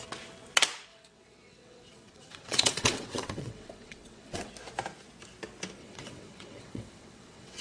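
Plastic clicks and knocks from an Asus N56V laptop being handled during disassembly: one sharp snap about half a second in, a cluster of knocks around three seconds as the machine is turned over and set down, then scattered light taps.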